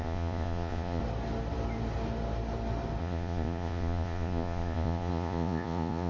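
Tokyu 8500-series electric train running, with a steady hum from its Hitachi and Toyo traction motors over rumbling wheel and rail noise.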